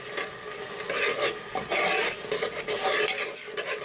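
A spoon scraping and stirring a thick spice masala against the base of an aluminium pressure cooker in repeated strokes, roughly two a second, as the masala is fried down until the oil separates.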